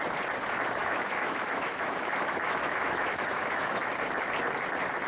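A banquet-room audience applauding steadily: many hands clapping in a dense, even patter, answering a call for a loud welcome.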